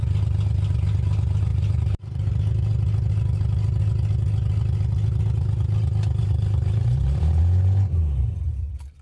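1970 Mercedes-Benz 250's 2.5-litre inline six running loud and rough with an open header and no exhaust behind it, heard from inside the cabin. Near the end it rises briefly in pitch, then is switched off and winds down to a stop.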